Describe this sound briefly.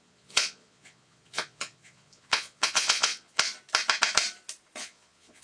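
Kitchen knife cutting strawberries against a cutting board.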